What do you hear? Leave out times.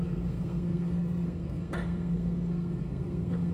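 Steady low machine hum over a low rumble.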